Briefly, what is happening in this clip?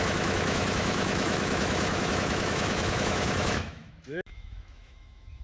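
Full-auto fire from AK-pattern rifles, some fed from drum magazines: six long sustained bursts.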